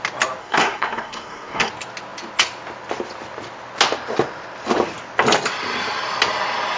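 Clicks and knocks of thin copper sheet pieces and a pair of locking pliers as the pieces are pressed together and clamped at the seam, with several sharper knocks. A steady hiss comes in about five and a half seconds in.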